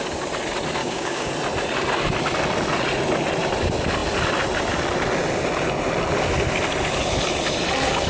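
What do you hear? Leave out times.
Skateboard wheels rolling fast on asphalt, with wind rushing over the microphone.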